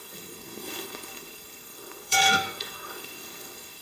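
A stainless steel skillet set down on the stovetop: one metallic clank about two seconds in that rings briefly with several clear tones, with faint room tone around it.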